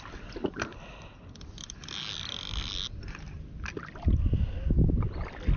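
Clicks and rattles from a telescopic rod and spinning reel being handled while the line is snagged on a log, with a brief high buzz about two seconds in. From about four and a half seconds in, wind rumbles loudly on the microphone.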